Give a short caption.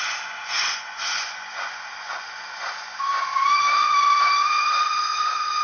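Sound-decoder steam effects of a model steam locomotive.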